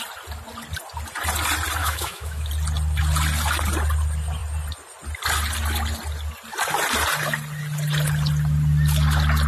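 Water splashing and trickling as a wet cast net is drawn up by hand through shallow water, in about six separate swishes, over a low steady rumble.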